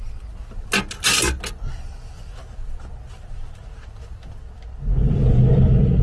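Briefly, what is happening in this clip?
A carpet-covered board panel being handled and pressed against a van's sliding door, giving scattered knocks and a brief scraping rustle.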